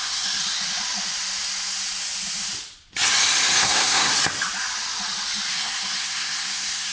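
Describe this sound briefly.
CNC plasma cutter torch hissing as it cuts metal sheet.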